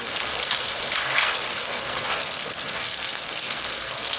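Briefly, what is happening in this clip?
Fried eggs and burger patties sizzling steadily on a hot flat-top steel griddle. Metal spatulas click and scrape against the griddle plate now and then.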